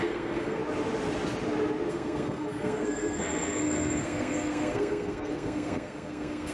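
Paris Métro Line 7 train (MF77 stock) pulling into an underground station, its cars passing close by: a steady rumble of steel wheels on rail with a humming motor tone. A faint rising whine comes in midway, and a thin high squeal sounds for a couple of seconds.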